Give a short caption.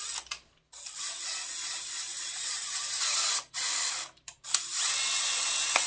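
Cordless drill driving an oiled M8×1.25 tap into a freshly drilled hole in a cast-iron LS engine block, running in several short spurts with brief stops.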